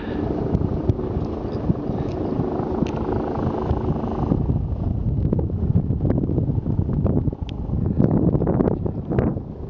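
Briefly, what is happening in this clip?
Wind buffeting the camera's microphone.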